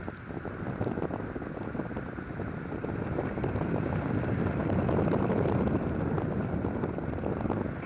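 Wind from the airflow of paraglider flight buffeting an action camera's microphone, a steady rushing noise that grows louder about five seconds in.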